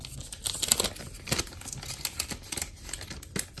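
A trading-card pack wrapper being crinkled and torn open by hand, a fast irregular run of sharp crackles.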